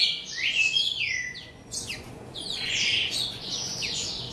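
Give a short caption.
Caged Chinese hwamei (laughing thrush) and Asian pied starlings singing: a near-continuous, varied stream of rapid repeated notes and short falling whistles, broken by a couple of brief pauses.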